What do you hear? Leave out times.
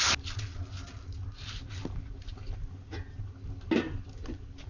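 Dry rice grains poured from a metal bowl into a pot of milk, a dense hissing rush ending in several quick sharp taps. Later, a long metal spoon stirs through the milk and rice in the aluminium pot.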